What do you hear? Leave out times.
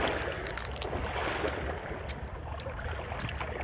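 Someone chewing and smacking on lobster meat, with small clicks and cracks from handling the shell, over a steady low rumble of outdoor ambience.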